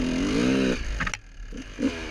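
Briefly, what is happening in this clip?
GasGas enduro motorcycle engine revving up and down over and over as the throttle is worked, heard from the rider's helmet. A few sharp knocks cut through.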